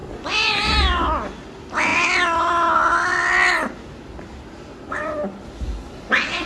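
Cat meowing: a meow of about a second, then a long drawn-out meow of about two seconds, then two short meows near the end, the last the loudest. A sharp click comes just at the start.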